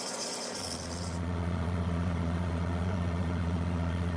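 A fishing boat's engine running with a steady low hum and a quick, even pulse, coming in about a second in, as a high hiss cuts off sharply.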